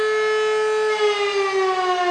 Bonaforth, Deutschland - BonaforthSamstagMittag
Bonaforth, village, Saturday, 12am, siren's wailing, church bell, Rode NT4, Fostex FR2
Hann. Münden, Germany